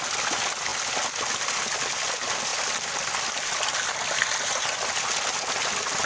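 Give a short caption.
Water of a small waterfall splashing steadily over rocks.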